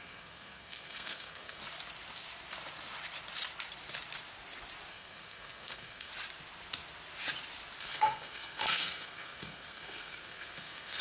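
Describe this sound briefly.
Steady high-pitched drone of insects.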